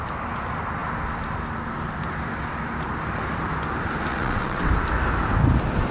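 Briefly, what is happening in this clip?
A steady rushing background noise that slowly grows louder.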